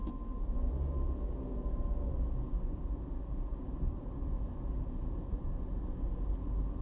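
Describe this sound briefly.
Steady low road and engine rumble of a moving car, heard from inside the cabin, with a faint steady whine running through it.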